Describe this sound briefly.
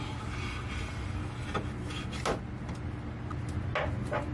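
Unpacking an IKEA LAMPAN plastic table lamp: plastic wrap rustling and crinkling, and the lamp's plastic parts knocking as they are handled.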